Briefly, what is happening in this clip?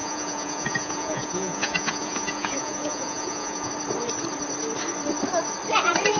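Crickets chirping at night in an unbroken high-pitched trill, with a few light clinks of a spoon against a metal bowl.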